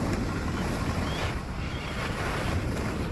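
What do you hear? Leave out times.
Wind rushing over a pole-held camera's microphone during a downhill ski run, mixed with the hiss and scrape of skis on groomed snow.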